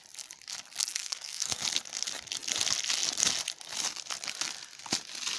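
Plastic shrink-wrap being torn and peeled off a DVD case by hand, crinkling and crackling, with a sharper snap about five seconds in.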